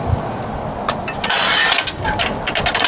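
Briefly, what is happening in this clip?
Scattered clicks and knocks of hands handling the fire truck's metal latches and fittings.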